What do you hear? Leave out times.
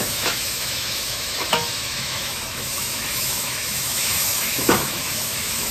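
Butter and soy sauce sizzling in a hot iron wok while a metal ladle stirs it, with a steady hiss.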